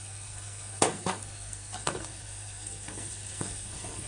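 Beef chunks and onion searing in a pot, a steady sizzle, while a red spatula stirs the spices through. A few sharp knocks on the pot punctuate it; the loudest two come about a second in, with fainter ones after.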